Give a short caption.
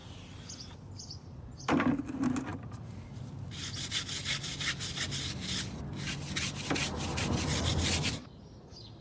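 Wet wheel-washing sounds: a brush scrubbing and a hand pump sprayer rinsing foam off an alloy wheel. They come in bouts of rapid rubbing strokes.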